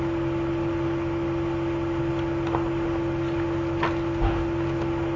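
Steady electrical mains hum with a few faint ticks from the CD booklet being handled.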